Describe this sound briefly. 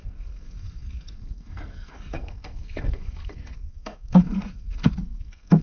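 Scattered light knocks and clatter, irregular.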